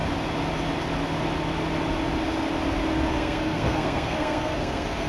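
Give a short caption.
Electric commuter train running, heard from inside the carriage: a steady rumble with a motor whine of a few tones that rise slightly early on, hold.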